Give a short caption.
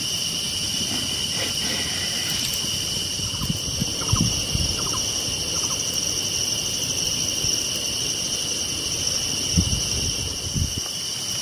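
Steady insect chorus, a high droning chirr at two pitches, with a few faint low thumps.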